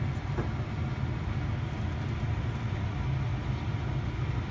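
Steady low machine hum, with a faint click about half a second in.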